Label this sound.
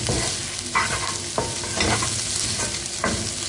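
frying pan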